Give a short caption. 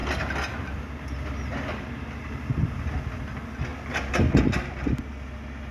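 Diesel engine of a Komatsu PC200 hydraulic excavator running steadily as it digs soil.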